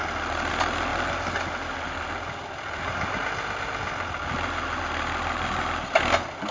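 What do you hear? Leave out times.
Deutz-Fahr AgroPrima 6.06 tractor's six-cylinder diesel engine running steadily under load while pulling a reversible plough through the soil.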